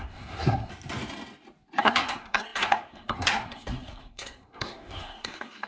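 A round Hella headlight being test-fitted into a trimmed sheet-metal headlight bucket: irregular clatter, knocks and scraping of the light against the cut metal as it is handled into place.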